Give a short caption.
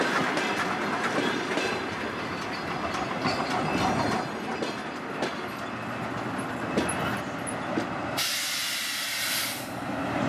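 DR1A diesel multiple unit's coaches rolling past close by as the train slows into the station, wheels clacking over the rail joints in repeated swells.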